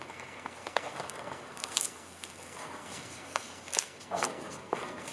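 Blue masking tape being pulled off its roll, torn and pressed onto a boat hull's planking, heard as a handful of short crackling rips and taps.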